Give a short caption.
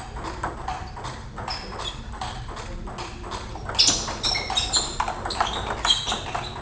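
Table tennis ball clicking back and forth off the bats and the table during rallies. The sharp ticks come in quick runs, with short pauses between points.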